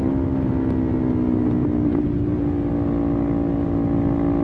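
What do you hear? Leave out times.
1993 Suzuki GS500E's air-cooled parallel-twin engine, loud through a Takkoni slip-on exhaust with the dB-killer removed, heard from the rider's seat while riding. The pitch climbs in each gear and drops at every upshift, several times over.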